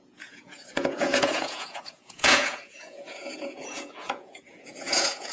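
Grey plastic housing of a dishwasher overflow float switch being pried open by hand: plastic rubbing and rattling, with one sharp snap about two seconds in as a catch comes free.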